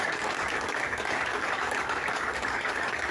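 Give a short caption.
A small crowd applauding: a few first claps.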